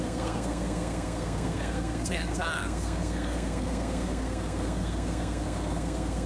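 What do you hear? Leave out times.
A fishing boat's engines running steadily underway: a constant low drone with a steady hum, unchanging throughout.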